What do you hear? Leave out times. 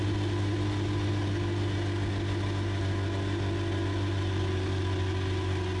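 Boat's outboard motor running steadily under way.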